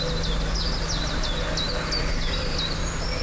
lingering on the old brig walls in the sun for a while, amazed of the quiet street and the sounds of flies gathering here in the warmth… the church is closed, no Easter gatherings here...